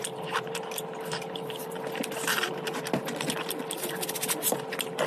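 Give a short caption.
Close-up eating sounds: chewing steak with wet mouth clicks and lip smacks scattered irregularly, over a steady faint hum.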